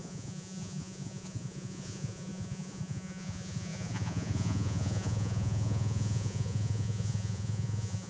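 A vehicle engine passing by: a low engine hum swells to its loudest about four and a half to five and a half seconds in, then fades again.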